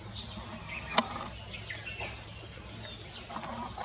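Forest ambience of many small bird chirps and twitters over a steady low hum, with a single sharp click about a second in.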